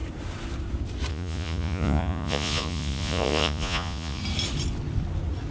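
Plastic bags rustling and light clinks as gloved hands rummage through a bag of discarded household items and toys, over a steady low hum.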